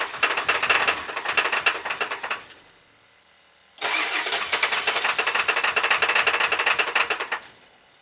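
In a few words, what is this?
diesel engine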